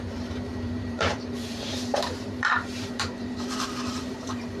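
A handful of light clicks and taps from kitchen utensils being handled, about six spread unevenly over five seconds, over a steady low hum.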